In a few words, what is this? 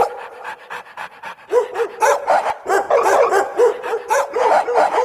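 dog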